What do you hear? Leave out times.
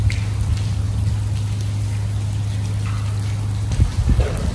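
Rainwater dripping and pattering through a leaking roof onto a flooded floor, with faint scattered drips over a steady low hum.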